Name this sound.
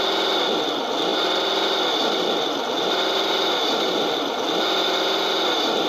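RC car motor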